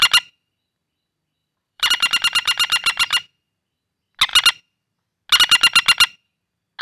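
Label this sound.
woodpecker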